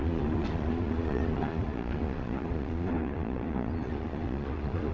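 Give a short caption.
Heavy construction machinery at work: the steady diesel rumble of an excavator and dump trucks.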